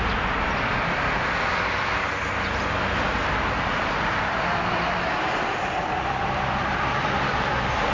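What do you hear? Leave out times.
Road traffic on a busy city street: cars and vans passing steadily.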